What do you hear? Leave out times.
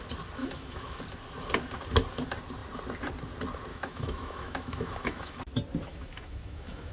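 Hand-cranked metal meat grinder mincing dried fruit: irregular clicks and knocks of the crank and auger.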